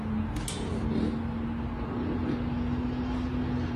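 Steady low hum with a faint held tone, and two light clicks about half a second in.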